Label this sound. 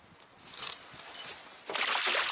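rowboat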